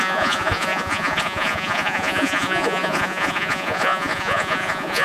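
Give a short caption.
Indistinct voices of bystanders talking, with scattered light clicks.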